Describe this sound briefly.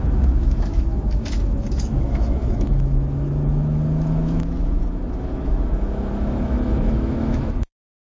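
Onboard sound of a BMW rally car at stage speed, heard inside the cabin: the engine revs climb in pitch through the gears and drop between shifts and braking, over heavy road and tyre noise.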